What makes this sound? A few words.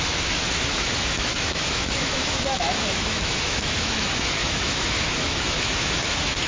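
rain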